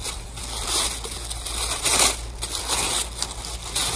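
Thin white packing wrap crinkling and rustling as it is pulled and crumpled off a small refractor telescope tube. It comes in irregular crinkles, loudest about two seconds in.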